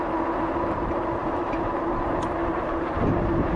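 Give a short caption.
RadRover electric fat-tire bike riding on pavement: a steady whine from its rear hub motor over wind and tyre rumble.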